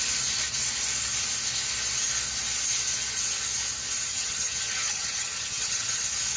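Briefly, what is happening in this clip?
Electric belt sander running steadily, its motor humming under the hissing grind of the abrasive belt on a wooden oak axe handle.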